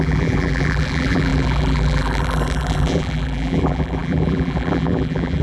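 A motor vehicle's engine runs nearby as a steady low rumble, with wind noise on the microphone.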